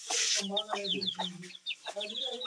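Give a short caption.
Young chicks peeping steadily in rapid high, falling chirps, with their mother hen clucking low among them.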